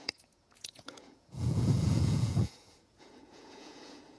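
A man breathing loudly into a close microphone, one heavy breath of about a second near the middle, with a few faint mouth clicks before it.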